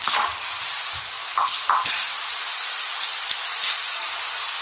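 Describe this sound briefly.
Steady hiss, with a few short knocks and rustles scattered through it.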